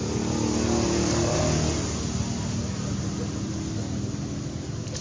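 A motor vehicle's engine running as it passes, swelling to its loudest a second or two in and then easing off.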